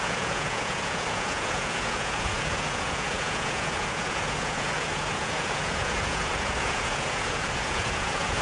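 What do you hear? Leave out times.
Steady rushing noise, even across all pitches.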